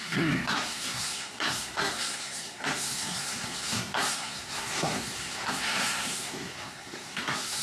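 Chalk writing on a blackboard: irregular sharp taps and short scrapes as the letters are written.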